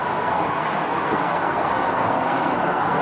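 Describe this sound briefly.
City street traffic: a steady rush of vehicle noise that grows gradually louder, as of traffic drawing near.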